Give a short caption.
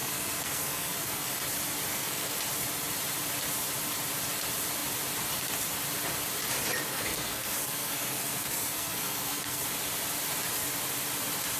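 Steady running-machinery noise: a constant hiss over a low hum.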